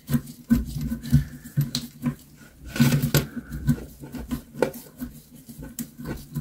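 Gloved hand handling and positioning a braided metal water-supply hose at a toilet shutoff valve: scattered light clicks, rustles and scrapes, busiest about three seconds in.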